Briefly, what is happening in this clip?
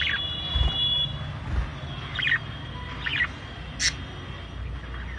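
Budgerigars chirping.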